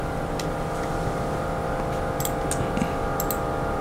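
Computer mouse clicking, a scattered run of light clicks that bunch up in the second half, over a steady electrical hum.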